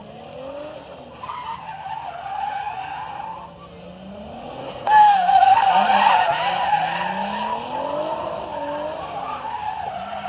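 Toyota Supra coupe in a motorkhana run, its engine revving up and down over and over while the tyres squeal as it slides around cones. The squeal and engine get much louder suddenly about four and a half seconds in.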